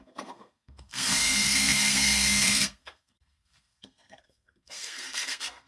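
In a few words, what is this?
power drill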